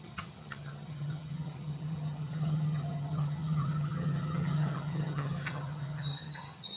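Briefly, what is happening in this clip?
Scattered single computer-mouse clicks.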